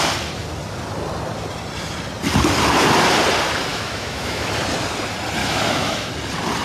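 Small waves washing onto a sandy beach, the surf swelling and falling back in turn, with the loudest wash about two seconds in. Some wind on the microphone.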